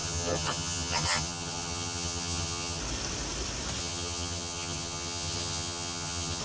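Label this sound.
macaw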